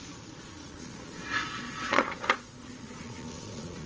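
A few sharp metallic clicks and clinks about halfway through, from hands fitting a hose clamp onto the intake pipe's coupler.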